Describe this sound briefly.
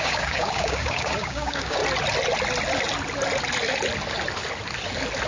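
Running water: a small stream babbling and trickling steadily.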